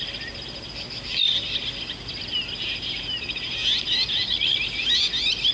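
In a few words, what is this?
birds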